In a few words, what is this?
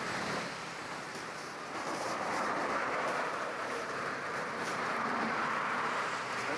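road traffic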